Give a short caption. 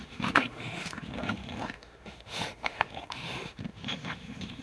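An English bulldog with its snout in the snow, breathing heavily as it noses and bites at it, with sharp crunches of snow.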